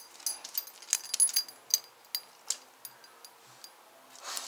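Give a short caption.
Irregular light metallic clicks and clinks of a hand wrench working on a motorcycle's fasteners.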